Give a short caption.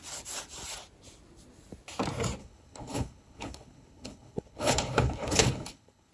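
Fingers pushing and rubbing the plastic cassette-slot flap on the front of a Sony SLV-X312 VHS recorder: a few short scrapes and rubs.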